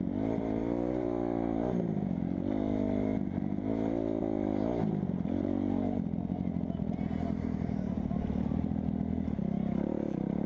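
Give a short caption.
2008 Kawasaki 250 dirt bike engine heard from on board, revving hard and dropping off again and again as the throttle is worked and the gears change. Its pitch rises and falls many times, with longer stretches held high and steady.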